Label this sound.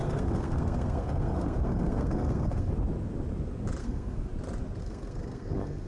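motorcycle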